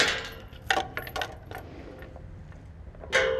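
Steel tube farm gate being handled: a few metal clanks and rattles, then a louder clang a little past three seconds in that rings on briefly.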